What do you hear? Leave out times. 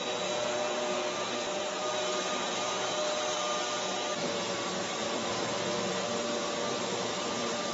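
Steady hissing ambience of a car factory.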